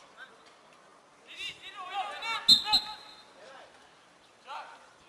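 Players shouting across a football pitch, with two sharp thuds of the ball being kicked about two and a half seconds in, a quarter second apart. Another single sharp kick comes near the end.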